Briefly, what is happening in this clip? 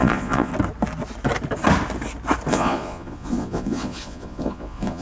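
Rubber door weather stripping being pressed back onto the car body's door flange by hand.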